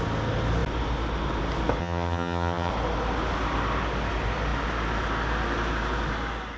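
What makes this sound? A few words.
street ambience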